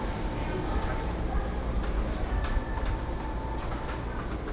鹽埕區新樂街, Yancheng Dist., Kaohsiung City - Market area
Walking in the alley, Market area, Old shopping street, Traffic sound, Rain sound
Yancheng District, Kaohsiung City, Taiwan